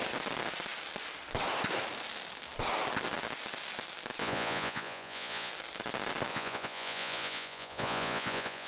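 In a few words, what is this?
fireworks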